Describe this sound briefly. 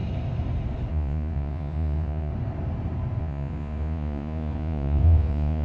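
Steady low engine and road rumble of a moving bus.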